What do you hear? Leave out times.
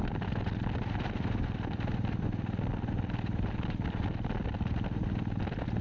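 Motorcycle engine running at a steady cruising speed while riding, with a constant rushing noise over it.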